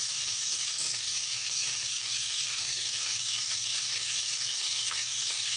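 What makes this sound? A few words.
frying food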